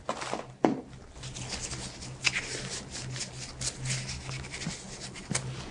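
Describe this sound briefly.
An otoscope being sanitized by hand: irregular crinkly rustles of a disinfectant wipe and small plastic clicks.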